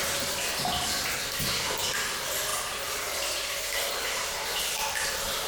Montagnole, France - Walking in the mine
We are walking into the underground abandoned cement mine. In this old tunnel, there's water flowing and a large reverb.
June 2017